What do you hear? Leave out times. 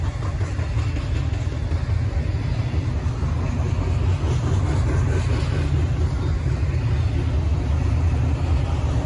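Freight train rolling past on the rails: a steady, heavy rumble of railcar wheels on track that swells slightly and never lets up.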